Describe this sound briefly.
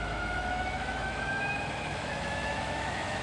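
A fire engine's motor driving its water pump.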